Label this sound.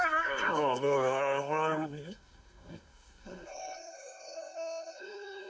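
dog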